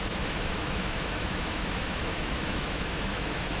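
Steady hiss of the recording's background noise with no speech, with two faint clicks, one just after the start and one near the end.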